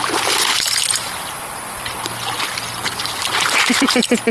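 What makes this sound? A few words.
dog splashing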